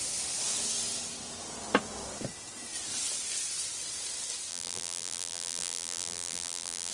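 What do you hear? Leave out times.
Two steaks sizzling on grill grates.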